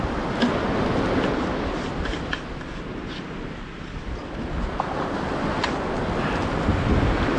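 Surf on a sandy beach mixed with wind on the microphone: a steady rushing noise that dips a little in the middle. A few faint clicks, then a heavy handling bump near the end as the camera is picked up.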